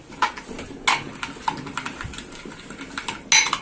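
Spoon stirring a thick milky mixture in a glass bowl, knocking against the glass in a few scattered clinks, the loudest near the end.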